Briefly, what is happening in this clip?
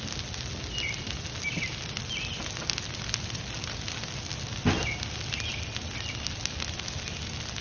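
Noodles and vegetables crackling and sizzling gently on a hot Blackstone flat-top griddle over a steady low hum, with birds chirping in the background.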